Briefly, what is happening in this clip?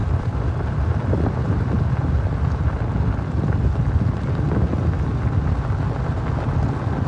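Wind buffeting the microphone over the low rumble of a Jeep LJ driving a gravel road.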